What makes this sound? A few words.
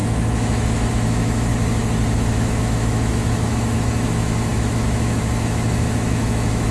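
engine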